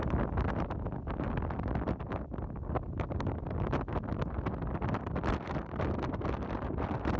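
Strong wind buffeting the microphone: a loud, continuous low rumble with constant irregular flutters.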